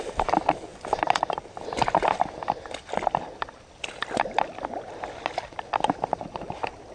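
Boots wading through shallow, muddy pond water, with a slosh and splash at each step, coming irregularly about once a second.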